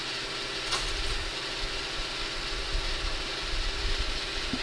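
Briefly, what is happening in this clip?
Gas pump dispensing fuel into a car.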